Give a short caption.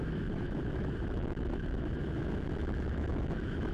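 Loud, steady traffic noise with a motorcycle engine running, heard through a bike-mounted camera's microphone with heavy low wind rumble.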